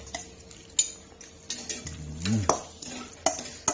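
A metal ladle stirring wet minced buffalo meat in a stainless steel mixing bowl, scraping and clinking against the bowl's side, with several sharp clinks spread through.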